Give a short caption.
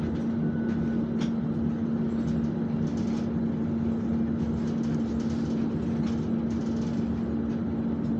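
Alsthom TFS tram running along the line, heard from inside the passenger car: a steady running noise with a constant low hum and a few faint clicks.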